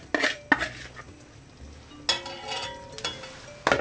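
Cooked beef being scraped out of a plastic bowl into an aluminium pot with a wooden spoon: a few quick scraping strokes in the first second. Then spoons knock against the metal pot, giving ringing clinks about two seconds in, again a second later, and loudest near the end.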